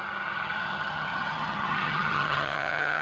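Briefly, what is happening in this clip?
Camouflaged Hyundai i30 prototype driven hard on a race track.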